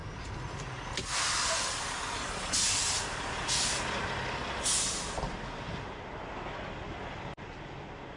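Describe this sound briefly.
A 2000 Freightliner FLD semi-truck's diesel engine running steadily, with bursts of air hissing from its air brake system.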